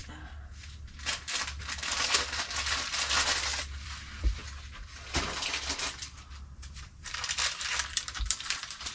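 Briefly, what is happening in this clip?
Rustling and crinkling of plastic bags and cardboard boxes being handled and sorted, in irregular bursts.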